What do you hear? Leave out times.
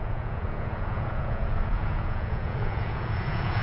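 Cessna Citation CJ3's twin Williams FJ44 turbofans at takeoff power on the takeoff run.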